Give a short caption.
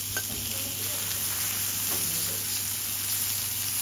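Food sizzling and crackling on a hot teppanyaki griddle: a steady hiss dotted with small pops, with occasional sharp clicks, under a steady low hum.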